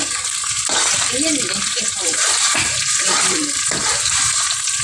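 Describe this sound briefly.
Buro, fermented rice, sizzling in hot oil in a metal wok while being stir-fried with a metal spatula. A steady crackling hiss runs under scraping, with a few sharp clicks of the spatula against the pan.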